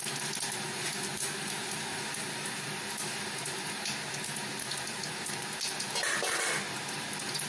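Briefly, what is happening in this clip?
Cumin seeds frying in hot mustard oil in a metal wok: a steady sizzle with many small crackling pops.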